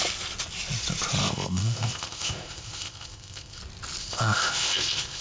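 Handling noises of plastic parts and wiring in a car's engine bay, rustling and scraping, with a few dull bumps; the sharpest comes about four and a half seconds in.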